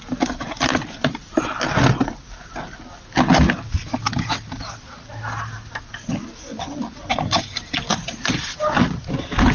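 Cardboard box being opened and handled by hand: flaps scraping and rustling, with irregular knocks on the cardboard. There is a loud knock about three and a half seconds in and another near the end.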